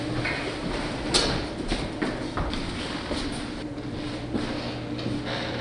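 A few scattered soft knocks and clicks of footsteps and movement in a quiet room, over a low steady hum of room tone.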